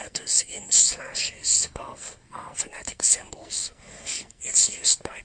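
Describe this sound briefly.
Whispered speech: a voice whispering English words without voicing, full of hissy consonant sounds.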